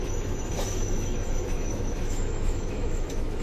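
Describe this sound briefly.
Steady engine and road noise heard from inside a moving city bus.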